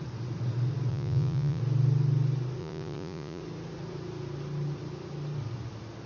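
A low engine rumble, swelling to its loudest about two seconds in and dying away near the end.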